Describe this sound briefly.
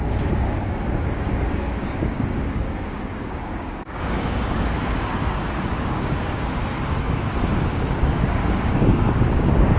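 Wind buffeting the microphone outdoors over a steady rushing noise.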